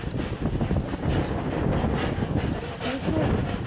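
Steam locomotives working hard up a steep gradient: a heavy, uneven chuffing exhaust, with wind buffeting the microphone.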